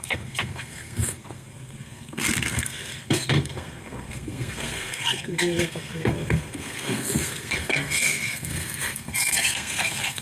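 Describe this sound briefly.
Steel spatula clinking and scraping on a flat metal street-food griddle while burger buns and patties sizzle on it. Sharp clinks come throughout.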